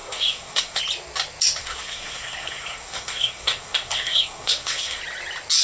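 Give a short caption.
Budgerigars chirping and chattering in quick short calls.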